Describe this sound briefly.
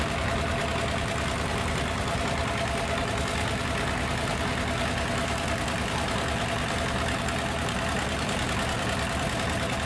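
Antique John Deere two-cylinder tractor engine running steadily under load with an even beat as it pulls a weight-transfer sled.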